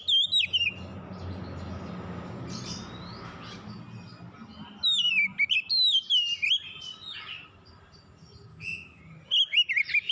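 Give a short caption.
Oriental magpie-robin singing: loud bouts of rapid, varied whistled phrases, about five of them with short pauses in between.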